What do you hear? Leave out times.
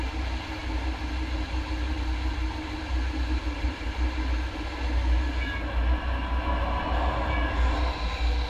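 MAX light rail train running along the track: a steady low rumble with a whine whose pitch drifts slightly.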